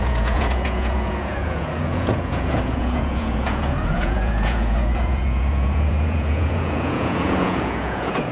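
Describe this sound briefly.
Diesel garbage truck with an Amrep automated side-loader arm at work: the engine revs up and down again and again to drive the hydraulics as the arm grabs, lifts and dumps carts, with clanks from the arm and cart.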